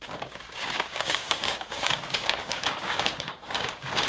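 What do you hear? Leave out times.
Graphite scratching fast and hard across brown kraft paper.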